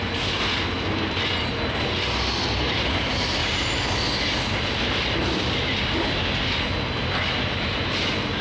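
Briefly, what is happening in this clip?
Rotating stainless-steel drum of an oil dryer (de-oiling machine) turning while fried snack sticks tumble inside it and spill out onto a steel tray: a steady, dense rattling clatter.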